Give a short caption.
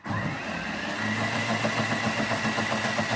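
Thermomix food processor running at speed 10, its top speed, with water and washing-up liquid in the bowl for a quick rinse-clean, blades set to reverse: a loud churning with a steady high whine.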